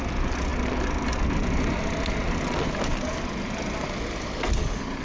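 Trek 3700 mountain bike rolling along a paved cycle track: steady tyre and riding noise over a low rumble, with a few sharp clicks and knocks from the bike, the loudest about three-quarters of the way through.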